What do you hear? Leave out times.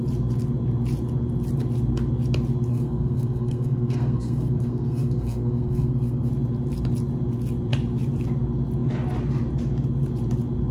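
Soft squishing and patting of raw ground beef being pressed and shaped into oval patties by hand, with scattered faint ticks. A steady low hum runs underneath throughout.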